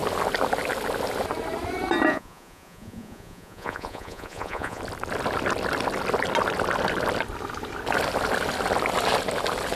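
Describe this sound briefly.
Meat and vegetables sizzling in hot oil in a cast-iron kazan, heard in several short cuts, with a few sharp knocks.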